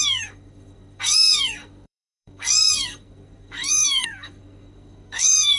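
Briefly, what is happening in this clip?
Kitten meowing over and over.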